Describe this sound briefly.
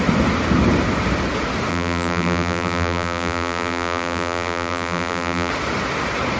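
Rain falling on a corrugated metal roof, a steady hiss.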